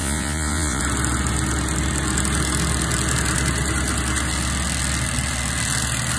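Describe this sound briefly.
Seppi RC 50 remote-controlled forestry mulcher's 50 hp diesel engine running steadily under load while its front hammer rotor shreds small conifers and brush.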